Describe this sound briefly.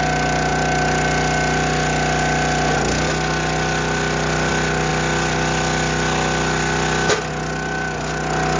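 Log splitter engine running steadily, its pitch dipping briefly several times while the hydraulic ram works through red oak and maple logs, with a few sharp cracks of the wood splitting.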